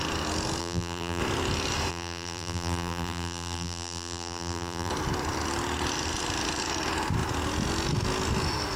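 Lure-coursing machine's motor running, rising and falling in pitch several times as it speeds up and slows, with a few short knocks.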